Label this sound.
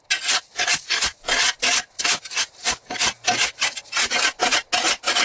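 shovel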